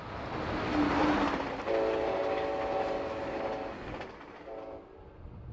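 A train passing at speed, its rumble building to a peak about half a second in, then the locomotive's chime air horn sounding one long blast of about two seconds followed by a short blast; the rumble fades near the end.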